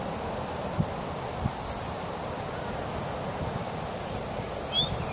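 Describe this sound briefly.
Outdoor ambience.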